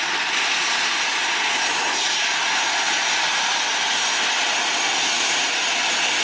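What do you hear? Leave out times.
Boeing 777 freighter's GE90 jet engines at takeoff thrust as the aircraft rolls down the runway: a loud, steady jet roar.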